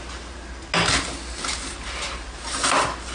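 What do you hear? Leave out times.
Chef's knife chopping through an onion onto a plastic cutting board.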